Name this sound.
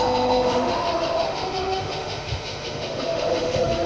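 insect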